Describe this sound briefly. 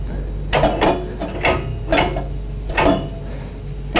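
Allett Buckingham cylinder mower's reel being turned by hand, its blades snipping paper against the bottom blade in about a dozen short, sharp, irregularly spaced cuts. The cylinder is lightly brushing the bottom blade, the light contact that gives a clean scissor cut.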